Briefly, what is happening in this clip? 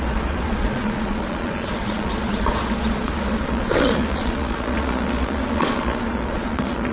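Tennis rally.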